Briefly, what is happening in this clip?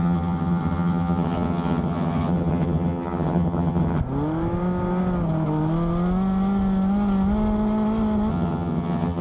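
Onboard sound of a Ford Focus midget race car's four-cylinder engine running hard on a dirt oval.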